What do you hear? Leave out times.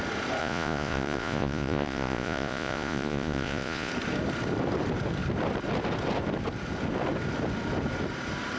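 Boeing B-17 Flying Fortress's four Wright Cyclone radial engines running steadily in flight.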